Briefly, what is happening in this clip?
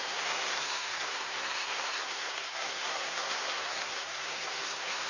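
1985 Sea Sprite Continental Mark II motorboat running across open water at speed: a steady rush of water and spray along the hull, with a low, even engine hum underneath.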